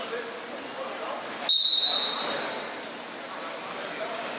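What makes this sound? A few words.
whistle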